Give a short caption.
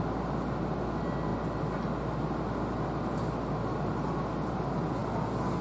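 Steady hum and fan-like noise of a stationary Kintetsu Series 21 electric train's onboard equipment, heard inside the driver's cab.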